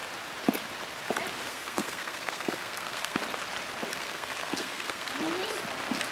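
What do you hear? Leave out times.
Steady rain falling on wet stone paving, a continuous hiss broken by many short, sharp taps of drops.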